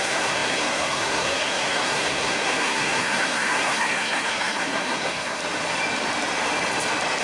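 Empty steel coal hopper cars of a freight train rolling past: steady rattle and clatter of steel wheels over the rails.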